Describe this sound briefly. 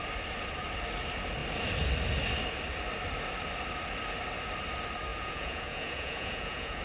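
Honda XRE 300 single-cylinder motorcycle engine running at a steady cruise, heard under a constant rush of wind on the microphone, with a few brief louder swells.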